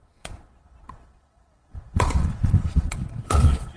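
Pickleball paddles striking a hard plastic pickleball during a rally: a faint tap about half a second in, then from about halfway a quick run of sharp pops, the loudest about halfway and again near the end.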